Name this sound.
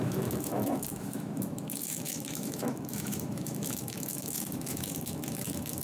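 candy wrapper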